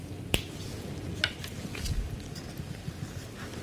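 Light handling noises of small plastic lab items (a dropper and a test cassette) in gloved hands: one sharp click about half a second in, a weaker click about a second later, and a few faint ticks.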